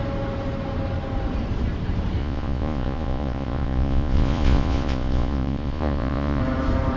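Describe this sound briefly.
Inside a 1992 Mercedes-Benz O405 city bus under way: a whining drivetrain tone rising slowly in pitch over the low rumble of the diesel, fading out and coming back a few times.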